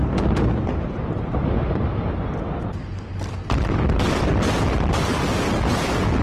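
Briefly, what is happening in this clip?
Building implosion.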